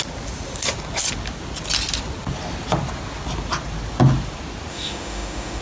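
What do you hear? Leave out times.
Small plastic clicks and rustles from a white plug-in power adapter and its charging cable being handled and turned over in the fingers. The clicks are irregular.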